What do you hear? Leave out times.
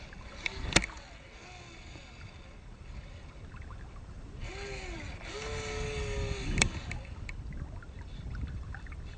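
Water splashing and rushing along the hull of a radio-controlled model sailboat under way in choppy water.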